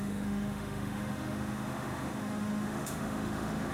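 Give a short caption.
Steady low electrical hum of room tone, with a few faint clicks.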